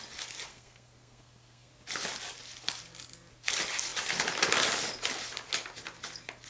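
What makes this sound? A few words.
paper bag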